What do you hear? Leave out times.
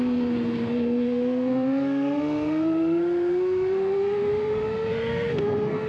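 600cc racing motorcycle engine at high revs over a steady rush of wind. The pitch climbs with small drops at the upshifts.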